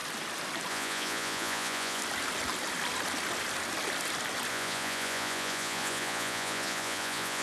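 Shallow, rocky creek flowing over stones: a steady rush of running water.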